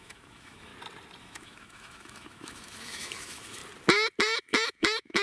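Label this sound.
duck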